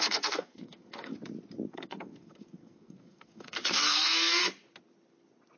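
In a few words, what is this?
drill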